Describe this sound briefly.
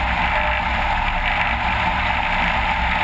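Light aircraft's piston engine and propeller running steadily at low power as the plane taxis across lake ice, a constant loud drone with no change in pitch.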